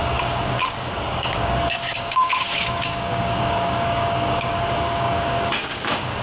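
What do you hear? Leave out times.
Scattered light metallic clicks and clinks of small brass and steel burner parts being handled and fitted together by hand.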